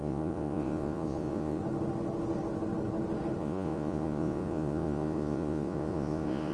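A steady mechanical hum that holds one unchanging pitch throughout.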